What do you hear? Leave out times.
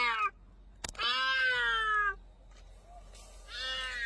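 A cat meowing again and again.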